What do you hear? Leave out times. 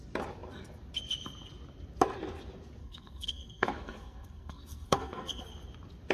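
Tennis balls struck by rackets and bouncing on a hard court in a rally.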